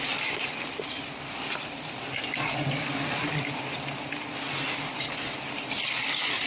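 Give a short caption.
Steady low hum of a giant honeybee (Apis dorsata) colony on its open comb, stirred up by smoke. Leaves and twigs rustle in several short bursts, with a few sharp clicks.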